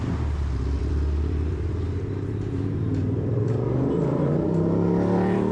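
A motor vehicle's engine accelerating close by, its pitch rising steadily for about five seconds and dropping at the very end.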